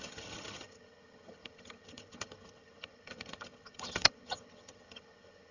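A plastic bag rustling and crinkling for about a second, then small clicks from hands handling copper ring terminals and wire. There is a sharp louder click about four seconds in, over a faint steady hum.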